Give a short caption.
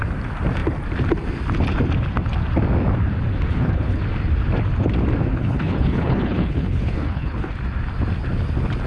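Wind buffeting the microphone of a camera carried on a moving mountain bike, a loud steady rumble, with many small clicks and rattles from the bike running over rough trail.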